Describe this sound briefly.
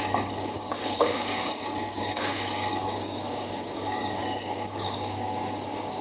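Chopped onion sizzling as it sautés in oil in an aluminium pot, with a wooden spoon stirring and scraping against the pot in many small clicks.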